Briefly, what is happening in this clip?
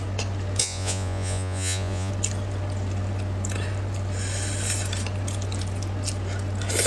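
Close-miked eating of spicy braised fish: chewing and wet sucking, chopsticks clicking against the plate and plastic bowl, and several short slurps. Under it all runs a loud steady low hum.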